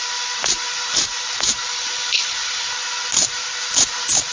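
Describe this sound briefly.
MIG welder tack welding a small steel patch panel.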